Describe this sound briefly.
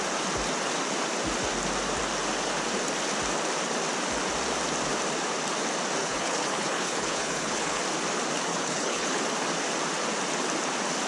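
Fast freestone river water rushing steadily over rocks and through pocket water.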